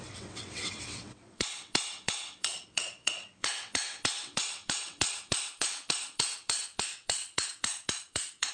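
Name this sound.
hammer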